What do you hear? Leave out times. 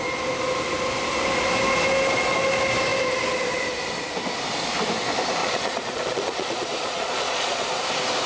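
A container freight train passing at speed behind an electric locomotive.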